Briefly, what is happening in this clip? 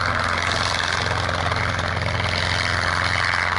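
Radio-controlled model helicopter running continuously as it flies stunts, its engine and rotor whine rising and falling in pitch over a steady low drone.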